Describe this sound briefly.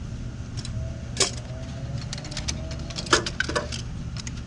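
Scattered metallic clinks and a few sharp clicks from pliers and steel parking-brake cable hardware being handled and fitted, over a steady low hum.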